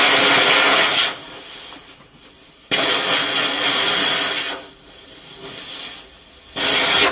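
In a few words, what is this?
welding torch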